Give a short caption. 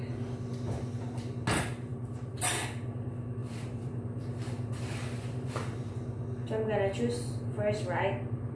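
Steady electrical hum of laundromat washers and dryers.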